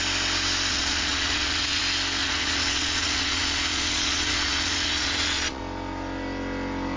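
Handheld air sandblasting gun blasting abrasive at a rusty steel motorcycle frame part, stripping the rust: a loud, steady hiss of compressed air and grit that cuts off suddenly about five and a half seconds in.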